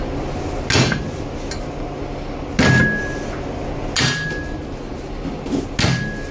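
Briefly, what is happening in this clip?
Garlic cloves being smashed under the flat of a cleaver on a plastic cutting board: about seven sharp whacks at irregular intervals.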